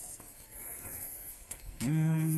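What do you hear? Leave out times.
Light footsteps tapping on concrete steps.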